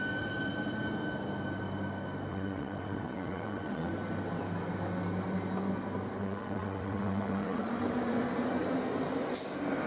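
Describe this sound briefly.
Škoda RegioPanter electric multiple unit pulling away.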